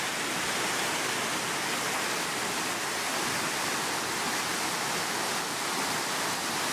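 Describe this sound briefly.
Small waterfall and cascade rushing over rocks into a pool: a loud, steady rush of water.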